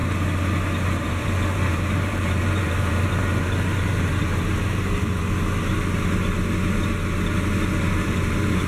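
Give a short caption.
John Deere 7530 tractor's six-cylinder diesel running steadily while pulling a cultivator and seed drill, heard from inside the cab as an even, low drone.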